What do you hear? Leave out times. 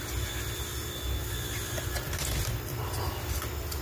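Hands handling and pulling apart the cylindrical cells of a battery pack: faint clicks, taps and rustles of cells and their cardboard insulation.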